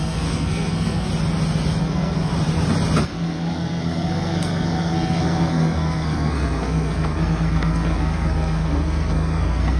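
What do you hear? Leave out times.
Suzuki Every minivan's engine running with a steady low hum.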